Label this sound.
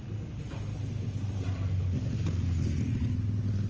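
vehicle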